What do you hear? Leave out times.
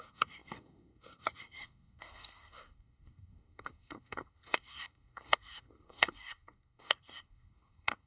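Opinel No. 10 stainless folding knife cutting a zucchini into chunks on a wooden cutting board: irregular crisp cuts, the blade knocking on the board, often in quick runs.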